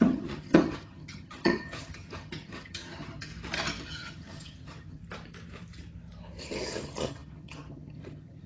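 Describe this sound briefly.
Two people eating soup at a table: chewing, with sharp clicks of chopsticks and spoons against ceramic bowls now and then.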